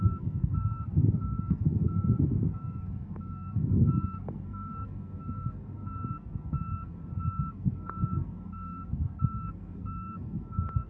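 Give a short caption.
Reversing alarm on a backing articulated dump truck, a steady run of evenly spaced beeps, over the diesel engines of the truck and a crawler dozer running.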